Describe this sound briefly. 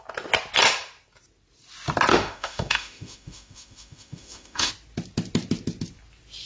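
Hard plastic clicks and clacks as a stamp ink pad case and a blending brush are handled.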